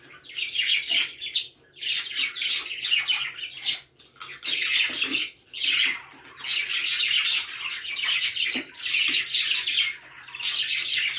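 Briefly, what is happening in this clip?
Pet birds chirping in quick, high calls, over and over with short pauses.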